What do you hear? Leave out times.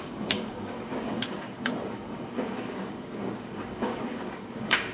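Close-mouthed chewing of a mouthful of dry white powder.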